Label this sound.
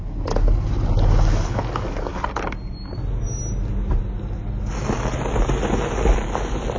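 tyre crushing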